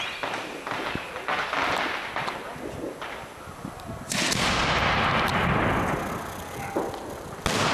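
A 4-inch aerial fireworks shell fired from a mortar tube: a sudden loud launch about four seconds in that fades away, then about three seconds later the shell bursts with a sharp bang followed by a long rolling echo.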